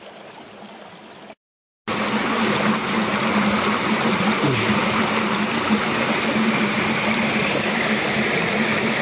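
Steady rush of a mountain stream running over rocks. It cuts out briefly about one and a half seconds in, then comes back much louder and closer.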